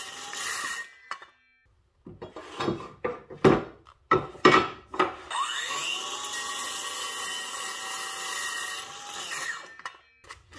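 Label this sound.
circular saw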